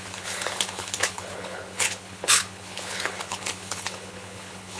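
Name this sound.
plastic packaging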